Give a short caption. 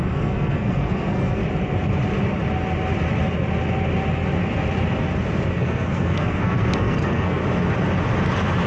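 Steady engine and tyre drone heard inside the cabin of a Chevrolet Spin 1.2 LT cruising on a highway.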